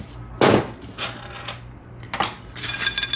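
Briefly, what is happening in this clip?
Steel tools clicking and tapping against a Ford 4R100 aluminium valve body as a seized valve is worked loose, with a steady low hum underneath.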